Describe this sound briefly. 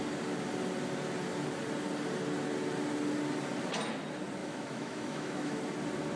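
Hitachi mini excavator's diesel engine running steadily, a hum with several steady tones.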